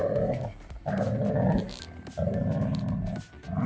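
Yellow Labrador retriever growling in play while tugging on a rope toy: about four long, rough growls with short breaks between them.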